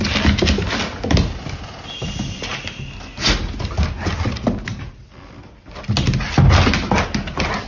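An adult golden retriever and a golden retriever puppy scuffling on a hardwood floor: paws and claws clatter and scrabble on the boards amid bumps of their bodies. The activity eases off for a moment just before five and a half seconds in, and the loudest thump comes about six and a half seconds in.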